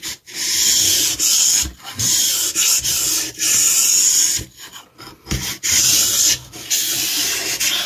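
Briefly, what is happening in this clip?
Knife blade with a clip-on angle guide being stroked along a soaked blue whetstone (Parkside 2-in-1 sharpening stone).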